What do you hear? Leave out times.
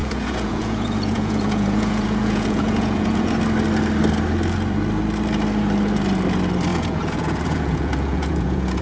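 Off-road vehicle's engine heard from inside its cab, running under load through mud.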